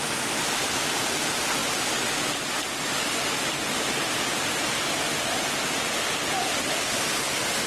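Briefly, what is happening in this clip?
Waterfall rushing: a loud, steady hiss of falling water.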